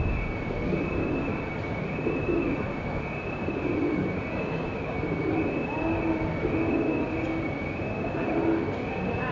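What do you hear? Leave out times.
Pigeons cooing in a street's background hum.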